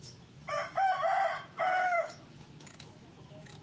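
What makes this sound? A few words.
rooster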